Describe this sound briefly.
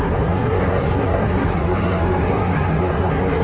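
Diesel locomotive engine running close by with a steady low drone.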